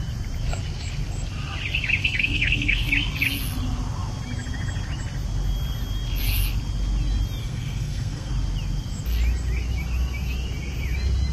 I made this field recording using GoPro Hero 7 Black in July 2020. It was recorded during the day around lunchtime in the jungles outside of Kuala Lumpur at the Selangor border